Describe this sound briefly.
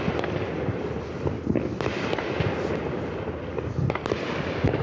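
Fireworks going off: a steady run of bangs and crackling pops.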